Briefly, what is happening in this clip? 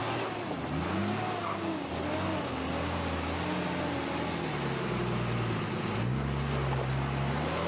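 Ford Maverick (Nissan GQ Patrol) 4x4 engine revving up and down as it crawls over rocks.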